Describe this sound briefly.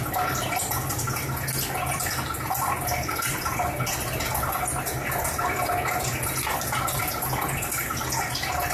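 Aquarium sponge filter bubbling: a steady stream of air bubbles rising and breaking at the water surface, a continuous crackling, splashing trickle, with a low steady hum underneath.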